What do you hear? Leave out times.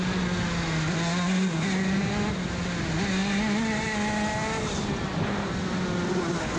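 125 cc two-stroke KZ shifter kart engine heard onboard at racing speed, its revs rising and falling again and again through the lap.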